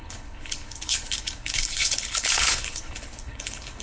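Crinkling and rustling of a foil trading-card pack wrapper and the cards in it being handled, in a run of short rustles that is busiest and loudest in the middle.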